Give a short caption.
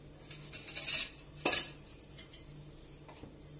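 A few separate clinks and knocks of metal kitchen utensils against cookware.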